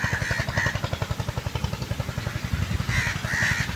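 Crows cawing repeatedly, a few calls at the start and more in the last second, over strong wind buffeting the microphone.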